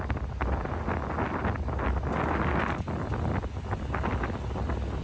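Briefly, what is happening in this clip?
Wind buffeting the microphone: a loud, uneven rumble that swells and fades in gusts.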